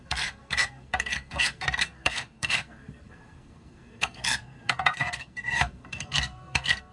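A scraper dragged in quick, repeated strokes against the inside of an engine oil pan, scraping out thick sludge, with a light metallic ring. The strokes come about three or four a second, stop for about a second near the middle, then start again.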